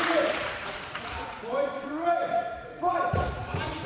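Indistinct voices calling out, echoing in a large sports hall, with low thumps near the end.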